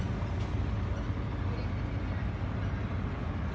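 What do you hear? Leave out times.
Engines running steadily, a low drone, with faint voices in the background.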